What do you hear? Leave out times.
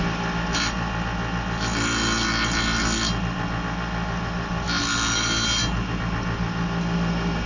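Bench grinder motor running steadily while the teeth of a band sawmill blade are ground on the wheel, giving four bursts of harsh, hissing grinding.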